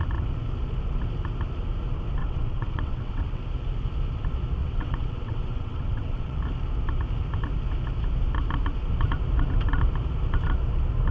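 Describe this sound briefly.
Car cabin noise while driving in rain: a steady low rumble of engine and tyres on wet tarmac, with a scatter of light ticks from rain on the windscreen.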